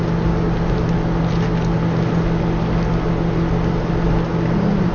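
Campfire crackling and popping with scattered sharp snaps, over a steady low hum.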